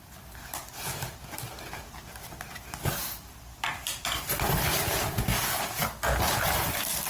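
A few sharp clicks, then from about three and a half seconds in, steady rustling and scraping of cardboard as a cut-open shipping box's flaps are pried up and pulled open by hand.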